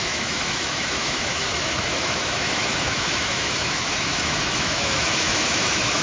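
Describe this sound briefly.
Kambam fireworks tower burning at full blast.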